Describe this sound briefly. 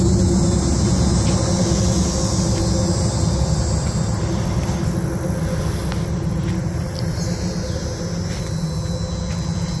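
Insects chirring in a steady high haze over a low rumble that slowly fades.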